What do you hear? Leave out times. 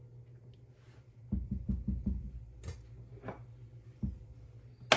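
A silicone spatula stirring thick dal in a nonstick pan.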